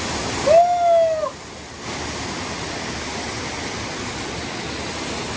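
Steady rushing of a waterfall pouring into a rocky pool. About half a second in, a short high call rises and falls over it, and the water noise dips briefly just after.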